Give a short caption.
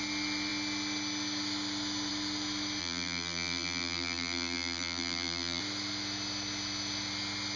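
Granite-cutting CNC machine running with a steady mechanical hum and a high wavering whine over a hiss of noise.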